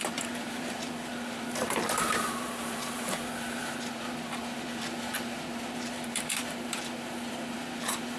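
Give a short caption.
Small clicks, taps and knocks of a cuckoo clock bellows being handled and fitted into the wooden clock case.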